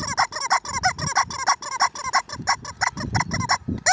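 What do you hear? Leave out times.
Rubber chicken swung and shaken by hand.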